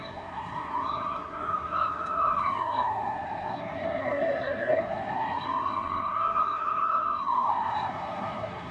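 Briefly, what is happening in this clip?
Emergency-vehicle siren wailing.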